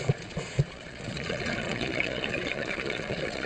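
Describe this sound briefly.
Scuba diver breathing through a regulator underwater.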